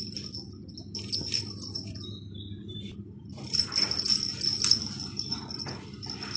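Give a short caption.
A cat wand toy jingling in spells with a high ringing note as it is waved, dragged over carpet and batted by kittens.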